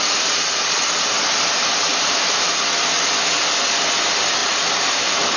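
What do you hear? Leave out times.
Oxy-methane flame-cutting torch of a Zinser CNC 2030 gantry cutter burning through 35 mm steel plate: a loud, steady hiss of the gas jet.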